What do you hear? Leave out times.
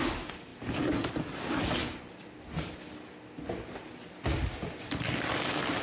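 A taped cardboard box being cut open with scissors: irregular snips, knocks and thuds as the tape and flaps are cut and pulled back.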